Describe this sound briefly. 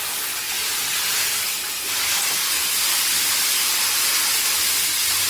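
Water hissing steadily from a handheld shower head spraying in a bathtub.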